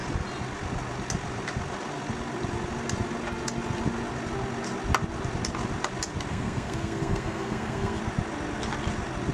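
Steady household background noise with a low hum, broken by scattered light clicks and clinks, typical of utensils on steel dishes while eating.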